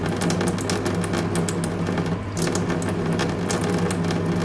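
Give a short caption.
Thin stream of tap water running into a stainless-steel sink, with many irregular small splashing ticks, like patter, over a low steady hum.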